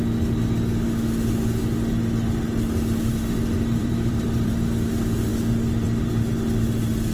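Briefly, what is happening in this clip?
Combine harvester running steadily while harvesting, heard from inside the cab: a constant low engine and machinery drone with an unchanging hum.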